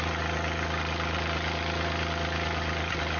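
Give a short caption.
Suzuki Multicab's F6A three-cylinder engine idling at the tailpipe, broken by irregular "tak... takatak" pops: a random misfire.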